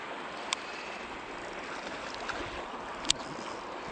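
Steady rush of water churning out of a spillway, with two short sharp clicks, one under a second in and another about three seconds in.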